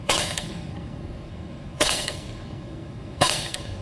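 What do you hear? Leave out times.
HellBoy .177 CO2 BB air rifle firing Dust Devil BBs semi-automatically.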